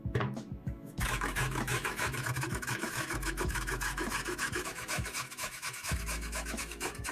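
A carrot being grated on the coarse side of a metal box grater, with quick, repeated rasping strokes. The grating starts about a second in and stops just before the end.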